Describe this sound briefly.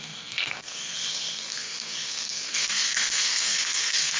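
Frozen flat dumplings sizzling as they fry in oil in a nonstick frying pan.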